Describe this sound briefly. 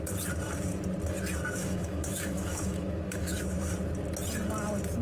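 A metal spoon stirring and tossing oiled chips in a stainless steel mixing bowl, with irregular clinks and scrapes of the spoon against the bowl, a few of them ringing briefly.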